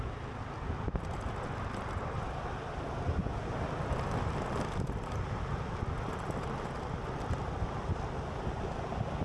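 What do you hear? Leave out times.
Steady road traffic and vehicle rumble with wind on the microphone.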